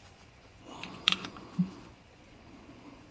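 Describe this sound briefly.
Adjustable wrench turning a 3/8-16 thread tap by hand in a hole in a 5.3 V8 engine block's lifter valley: scattered light metallic clicks and clinks in small clusters, a couple ringing briefly.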